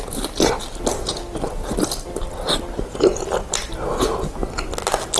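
Close-miked chewing of baso aci, chewy tapioca-flour balls in spicy broth, with many wet mouth clicks and smacks.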